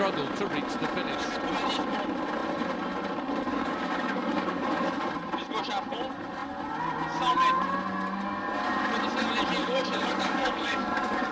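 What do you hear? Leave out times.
Cabin sound inside a Ford Focus RS WRC rally car: the engine running, its revs rising and falling.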